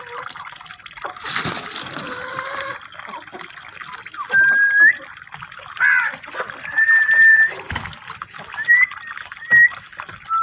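Alexandrine parakeet giving a run of short clear whistles, several ending in a quick upward flick. Water trickles from a pipe underneath.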